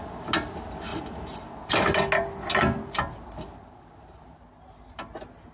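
Steel pry bar levering against the front wishbone's pivot bolt: a scatter of sharp metal clicks and knocks as the bolt is worked loose, loudest about two seconds in, with a couple of fainter taps near the end.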